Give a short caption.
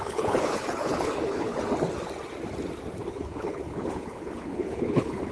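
Sea waves washing and splashing against breakwater rocks, in swells that rise and fall, with wind buffeting the microphone. A few brief sharp clicks.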